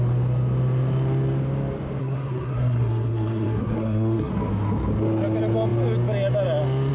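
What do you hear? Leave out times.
A Mazda MX-5 Miata NA's four-cylinder engine heard from inside the cabin, driven hard on track: the revs climb and fall repeatedly with throttle and gear changes.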